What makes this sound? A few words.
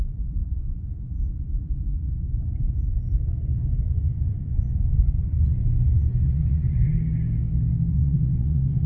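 vehicle engine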